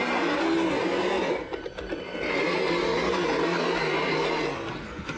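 Brushless electric motor of an RC crawler truck whining under load as its tyres churn and splash through thick mud. The motor eases off briefly about two seconds in, then picks up again.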